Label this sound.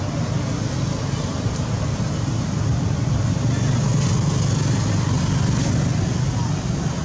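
background rumble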